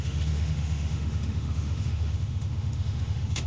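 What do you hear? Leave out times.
Pickup truck's engine idling through long-tube headers and a stainless exhaust: a steady, deep, evenly pulsing low note.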